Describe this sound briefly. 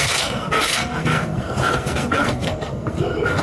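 Sandpaper rubbed by hand on a wooden bird cage, in scratchy sanding strokes.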